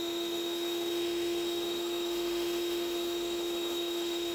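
Sun Joe electric pressure washer's motor running with a steady hum while the wand sprays a gentle soap mist through the soap nozzle, with the hiss of the spray.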